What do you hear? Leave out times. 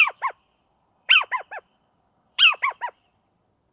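Little owl calling.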